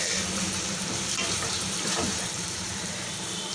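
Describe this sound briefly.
Boiled eggs in an onion-chilli masala sizzling in a stainless steel pan, with a steady frying hiss.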